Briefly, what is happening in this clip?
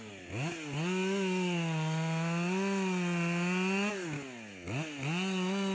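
Husqvarna 572 XP two-stroke chainsaw with a modified muffler cutting through a eucalyptus log at full throttle. It makes several long cuts.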